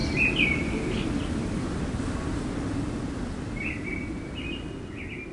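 Outdoor ambience of birds chirping over a steady low background noise: a few quick chirps at the start and another group about three and a half seconds in, the whole fading out near the end.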